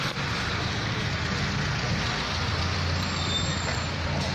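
Street traffic noise: car engines running and passing close by, a steady low rumble that grows heavier about halfway through.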